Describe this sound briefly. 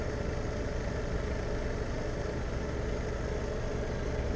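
Vespa scooter's single-cylinder engine running in slow stop-and-go city traffic, the note rising and falling with the throttle.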